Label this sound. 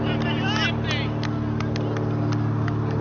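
engine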